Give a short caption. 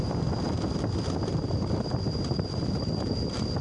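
Steady wind noise on the microphone and road noise from a moving vehicle, with a thin, steady high tone above it.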